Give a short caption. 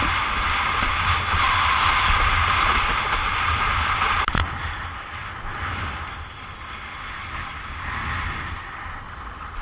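Steady rushing and hissing of water and spray past a windsurf board under sail.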